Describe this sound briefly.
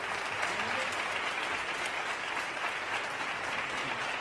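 Sustained audience applause, dense and steady, filling the hall after a live tango performance ends.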